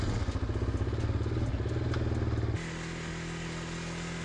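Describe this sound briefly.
Honda ATV's single-cylinder four-stroke engine running as the quad rides along in low gear, loud and pulsing.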